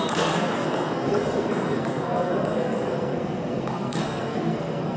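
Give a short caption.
Table tennis rally.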